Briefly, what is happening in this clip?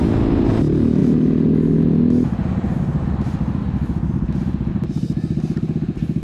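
Motorcycle engine running.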